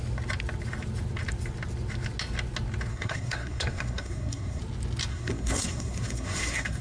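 Oil drain plug being unscrewed by hand from the oil pan of a 2008 Volvo XC90, giving scattered light metallic clicks and ticks, with a sharper click about two seconds in and another about five and a half seconds in.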